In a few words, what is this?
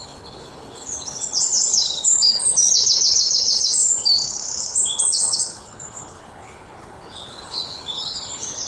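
bird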